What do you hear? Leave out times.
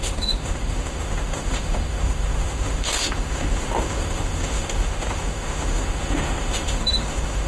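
Steady low background hum and hiss.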